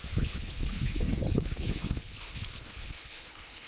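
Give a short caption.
Garden hose spray nozzle hissing as it rinses a wet dog's coat over a plastic grate.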